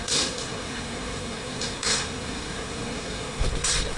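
Three sharp clicks of a computer keyboard's Enter key, about two seconds apart, over quiet room tone. A low rumble sets in with the last click.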